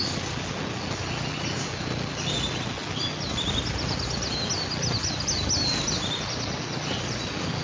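Canary singing faintly, a quick run of short, high notes that each drop in pitch, densest in the middle, over a steady background hiss.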